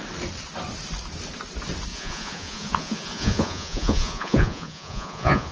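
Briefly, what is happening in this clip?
Pigs grunting and snuffling as they root through and chew fresh straw bedding, the straw rustling under their snouts. Short sounds come scattered throughout.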